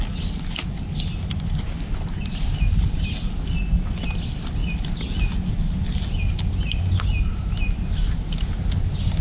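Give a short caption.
Outdoor background noise.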